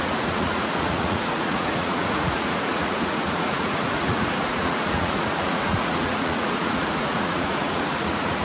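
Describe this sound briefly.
Water tumbling down a broad, low rocky cascade into a pool: a steady, even rushing that does not change.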